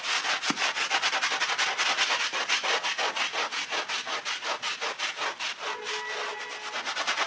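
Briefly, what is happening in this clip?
A stiff hand brush scrubbing the soapy pile of a small rug in rapid back-and-forth strokes: a dense, steady scratchy rubbing.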